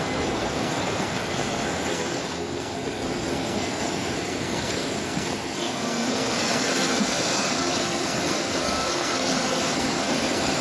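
A swollen, muddy river in flood rushing past close to the bank as a steady noise of fast, turbulent water. It gets brighter and hissier from about six seconds in.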